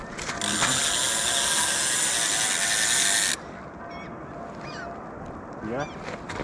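A fishing reel's drag buzzing loudly as a hooked fish pulls line off, cutting off suddenly about three seconds in. After it, birds calling in short, quick notes.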